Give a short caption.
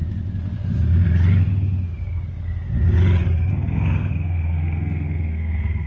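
Mercedes E63 AMG's twin-turbo V8, breathing through aftermarket downpipes, a custom X-pipe and exhaust cutouts, running and pulling hard several times, its deep exhaust note swelling and easing.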